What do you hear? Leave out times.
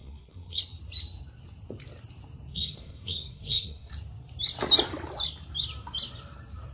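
Ducklings peeping.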